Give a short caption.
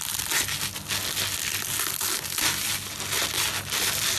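Soapy natural car-wash sponge being torn apart by hand: irregular crackling, ripping bursts as the foam pulls apart, with a few sharp clicks among them.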